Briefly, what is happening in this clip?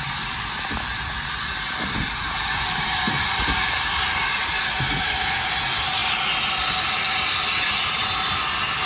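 Small tank steam locomotive hissing steam from its cylinders as it moves slowly past with a carriage, growing louder as it draws near, with a few faint knocks from the wheels and running gear.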